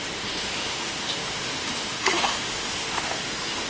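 Steady outdoor background hiss with soft water sounds from a man moving in lake water, and a brief, slightly louder sound a little over one and a half seconds in.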